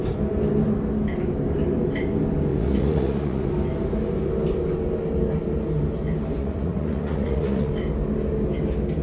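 Forks clicking and scraping against plates in scattered, irregular taps as two people eat noodles fast, over a steady low hum.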